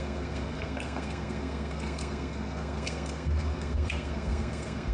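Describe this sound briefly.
A baby macaque chewing and biting small green fruits: soft wet mouth sounds and small clicks.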